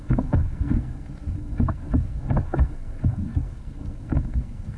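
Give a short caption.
Water lapping and slapping against a plastic sit-on-top fishing kayak's hull.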